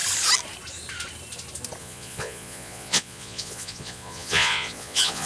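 Water running from a tap stops abruptly under half a second in. Then come drips, splashes and light knocks of a bowl being washed by hand, with a few short gushes of water in the second half.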